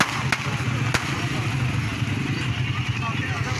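Firecrackers going off over a noisy, chattering crowd, with three sharp cracks in the first second or so and a steady low rumble underneath.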